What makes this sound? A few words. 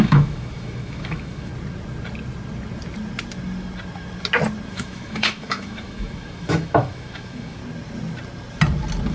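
frying food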